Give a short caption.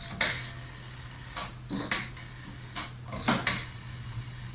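Old black desk telephone being picked up and handled: a series of sharp clicks and knocks, several in small quick clusters.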